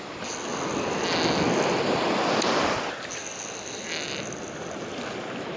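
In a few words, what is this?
ocean waves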